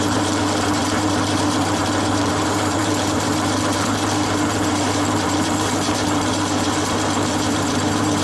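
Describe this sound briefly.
Bench drill press running steadily while a homemade tool-steel boring cutter enlarges the barrel bore of a VW Beetle 1200 crankcase to take 1600 barrels: a constant machine hum with a strong steady tone.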